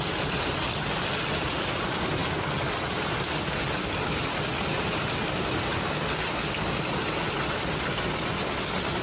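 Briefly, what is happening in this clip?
Heavy rain falling steadily, an even hiss throughout, with a couple of brief sharp knocks.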